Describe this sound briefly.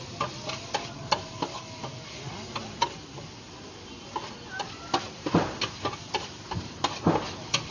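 Metal spatula scraping and clinking against a steel wok while noodles are stir-fried, over a low sizzle.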